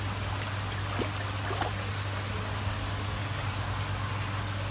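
Water sloshing and trickling in a shallow plastic koi measuring bowl as hands hold and turn a koi in it to measure its length, over a steady low hum.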